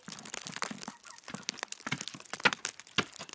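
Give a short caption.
Footsteps crunching in deep snow.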